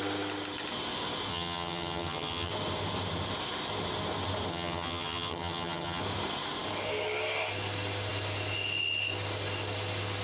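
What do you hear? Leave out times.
Milling machine spindle running while a drill bores clearance holes through a metal block, with mist coolant spraying onto the drill and some brief squeals and clicks from the cut.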